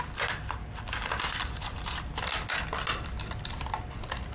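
Hard plastic fishing-lure packaging being handled: irregular sharp clicks and crinkles, bunched in a few short flurries.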